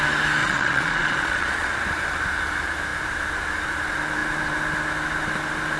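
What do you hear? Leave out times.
Engine of an open-sided passenger vehicle heard from its rear seating, through a waterproof camera housing.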